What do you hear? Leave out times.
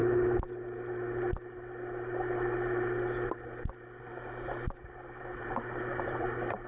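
Steady multi-tone hum of the koi pond's water pump, heard through the water, with sharp knocks now and then.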